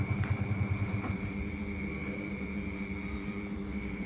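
An engine running steadily with a rapid low throb that eases about one and a half seconds in.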